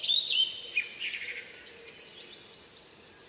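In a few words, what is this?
songbird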